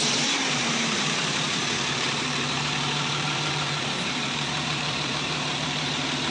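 Step-van food truck's engine cranking rapidly for about a second, catching with a brief rev that falls away, then settling into a steady idle. The sound cuts off suddenly near the end.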